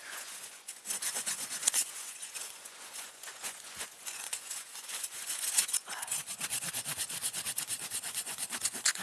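A small hand saw cutting through branches and briar stems with quick, even back-and-forth strokes, starting about half a second in.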